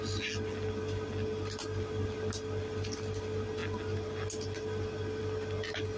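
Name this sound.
plastic packaging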